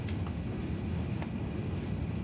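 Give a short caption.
Steady low cabin roar of an Airbus A380-800 climbing after takeoff: engine and airflow noise heard from a window seat inside the cabin, with a faint steady high tone above it.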